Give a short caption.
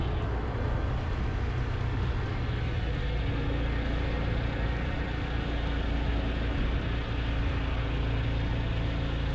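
Mahoe Minimax portable sawmill running, its engine driving the saw blade through a white oak log in a steady cut.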